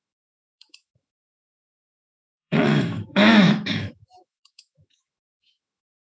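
A man clearing his throat loudly, twice in quick succession, about two and a half seconds in; a few faint clicks before and after.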